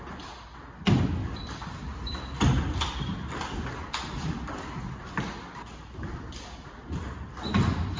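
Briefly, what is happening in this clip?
Table tennis rally: the ball knocking off rubber-faced paddles and bouncing on the table in a quick, irregular patter, with a few harder hits standing out.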